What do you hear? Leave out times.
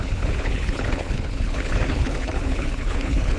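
Wind buffeting an action camera's microphone while a mountain bike rolls along a dirt trail: a steady rushing rumble with scattered rattles and clicks from the bike.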